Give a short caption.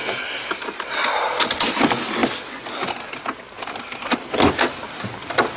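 Sharp clicks and knocks from a car door being unlatched and opened.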